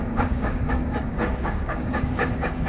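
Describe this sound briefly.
Ww class 4-6-4T steam tank locomotive working a train, its exhaust chuffing in a quick, even beat with steam hiss. A steady engine hum runs underneath.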